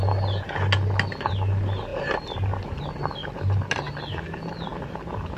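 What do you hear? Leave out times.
Metal ladle clinking a few times against an aluminium pot while stirring soup, with birds chirping in short falling calls and a low hum that comes and goes.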